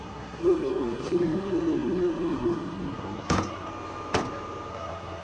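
Steady hum of idling emergency vehicles, with a wavering pitched tone for a couple of seconds and then two sharp clicks about a second apart.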